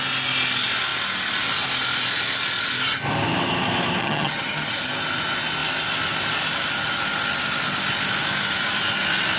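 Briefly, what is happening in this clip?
Jointer-planer cutterhead planing a narrow strip of wood, a loud, steady, hissing cutting noise.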